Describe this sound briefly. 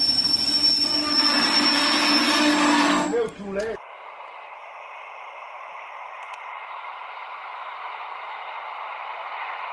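Rhaetian Railway Ge 6/6 II electric locomotive and its passenger coaches passing close by. It grows louder on the approach and its motor hum falls in pitch as it goes past, while the wheels give a steady high squeal on the curve.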